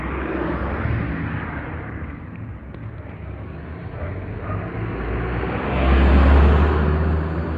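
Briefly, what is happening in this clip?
Car noise: a steady low engine hum.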